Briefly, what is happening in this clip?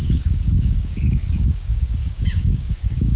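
Wild outdoor soundscape.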